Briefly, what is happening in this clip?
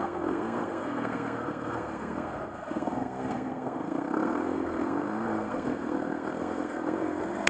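Dirt bike engine running on a trail ride, its pitch rising and falling over and over as the throttle opens and closes.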